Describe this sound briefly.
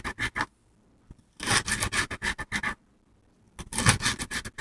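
Kitchen knife dicing green bell pepper on a plastic cutting board.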